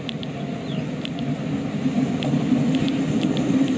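Diesel-electric locomotive hauling a passenger train on approach, its engine rumble growing steadily louder as it nears.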